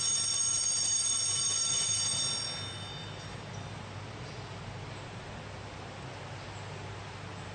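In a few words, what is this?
bell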